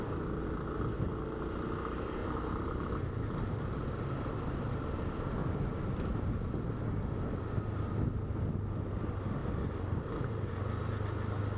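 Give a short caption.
Motorcycle engine running as the bike rides along at low city speed.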